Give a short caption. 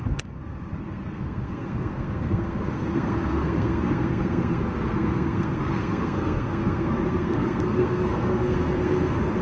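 Boeing 737's jet engines running at idle, heard as a steady rushing noise with a low hum through wind and sleet on the microphone.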